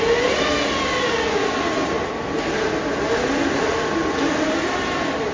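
Drive motors of a four-wheeled Pioneer mobile robot whining as it drives and turns, the pitch rising and falling as its speed changes.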